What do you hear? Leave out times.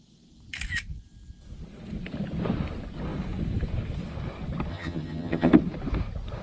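Jackson Big Rig FD kayak moving through lily pads, the hull swishing and brushing through the pads with small water splashes.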